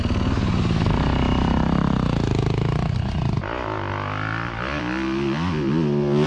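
Dirt bike engine running hard, then quieter from about halfway, its revs rising and falling.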